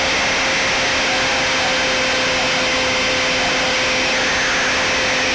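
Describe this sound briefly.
Electric motor and propeller of an Electrafun RC plane running loud and steady, heard from a camera on its nose, the whine wavering slightly in pitch, with wind rushing over the microphone in several swells as the plane banks.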